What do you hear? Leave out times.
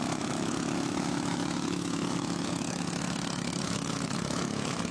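Several racing riding lawn mowers' small engines running at speed over a dirt track, their pitch rising and falling as they accelerate and pass, with a broad rushing noise underneath.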